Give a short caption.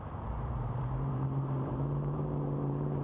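Car traffic at a busy intersection: a steady low rumble of engines.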